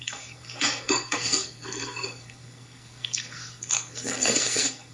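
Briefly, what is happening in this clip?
A spoon clinking sharply against a cereal bowl several times, with a mouthful of Fruity Pebbles cereal and milk being slurped and chewed.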